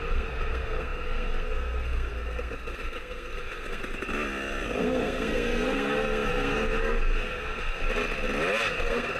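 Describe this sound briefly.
Onboard sound of a dirt bike engine running along a trail, its pitch rising and falling with the throttle.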